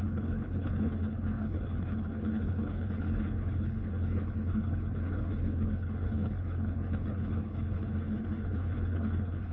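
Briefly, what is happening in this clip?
Cessna 182's piston engine and propeller running steadily in flight, heard from inside the cockpit as an even, loud drone.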